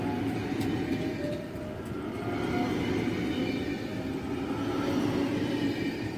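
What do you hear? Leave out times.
Trenord double-deck electric multiple unit passing close by.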